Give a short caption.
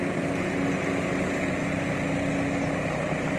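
Boat engine running steadily at a constant pitch, with water noise.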